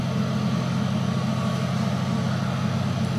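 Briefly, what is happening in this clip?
A steady low hum that holds at an even level without change.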